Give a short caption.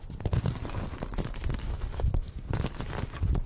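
Dyed gym chalk crunching and crackling as hands crush blocks and squeeze and dig through the loose crumbled pieces, a dense run of crisp crunches.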